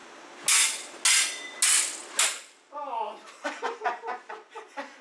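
Steel fencing sabre blades clashing four times: sharp, ringing strikes a little over half a second apart.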